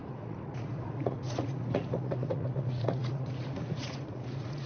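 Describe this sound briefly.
Cloth sail rustling and flapping as it is handled and tied to metal poles, with scattered light taps and clicks. A steady low hum runs underneath.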